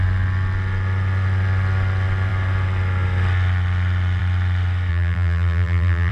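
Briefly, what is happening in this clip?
Vittorazi Moster 185 two-stroke paramotor engine and propeller running steadily in flight.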